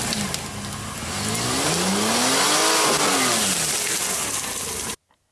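Mitsubishi Pajero's engine revving as the SUV drives through forest undergrowth. The revs rise to a peak about three seconds in and fall away, and the sound cuts off suddenly about a second before the end.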